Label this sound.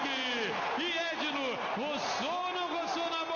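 commentator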